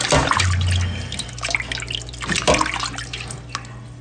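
Water sloshing and splashing in a stainless steel bowl as hands rub and turn raw chicken breasts in cold water and vinegar, with two louder splashes, one just after the start and one about two and a half seconds later.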